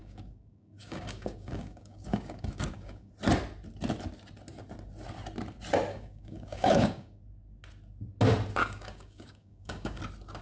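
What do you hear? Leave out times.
Hard plastic being handled: a clear plastic box opened and a plastic desk pencil sharpener taken out and turned over, giving scattered clicks, taps and knocks.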